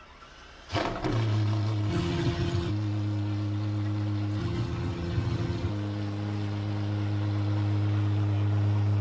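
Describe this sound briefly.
De Tomaso P72's engine starting: a small click.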